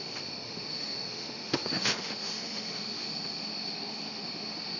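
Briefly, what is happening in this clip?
Crickets singing in a steady, continuous high-pitched chorus.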